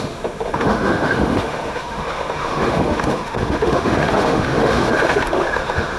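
Mountain bike rolling along a grassy dirt singletrack: tyre noise on the ground, with scattered clicks and rattles from the bike.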